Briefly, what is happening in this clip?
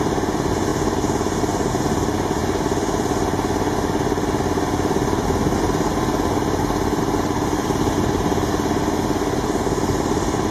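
An engine running steadily at a constant speed, an even drone that does not rise or fall.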